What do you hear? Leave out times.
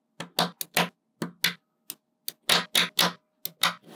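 Small magnetic balls clicking and snapping together in quick runs of sharp clicks, with stretches of the balls rolling and rubbing against each other in between.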